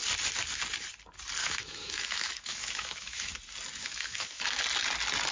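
Brown paper bag crinkling and rustling as it is handled and pressed over an inked gel plate to take a print. It gets louder near the end.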